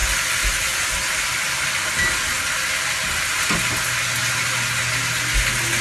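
Hot fat sizzling: a steady, even frying hiss. A little past halfway a click is followed by a low steady hum under the sizzle.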